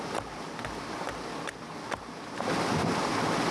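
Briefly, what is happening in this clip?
Small mountain stream cascading over rocks: a steady rush of water.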